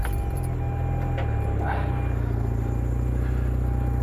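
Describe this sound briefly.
Turbocharged Mazda RX-8's twin-rotor Wankel rotary engine being started.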